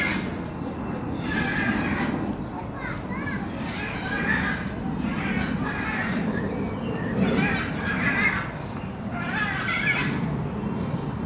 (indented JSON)
{
  "title": "Jardim Zoológico, Lisbon, Portugal - Lisbon Zoo",
  "date": "2008-06-19 16:18:00",
  "description": "Lisbon zoo ambiance, people, animals, birds",
  "latitude": "38.74",
  "longitude": "-9.17",
  "altitude": "72",
  "timezone": "Europe/Lisbon"
}